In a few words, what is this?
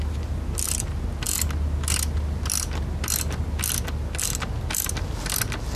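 ratchet wrench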